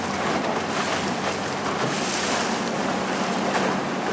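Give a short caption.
A small open boat under way, its motor humming steadily under the rush of water along the hull, with splashes now and then. Wind buffets the microphone.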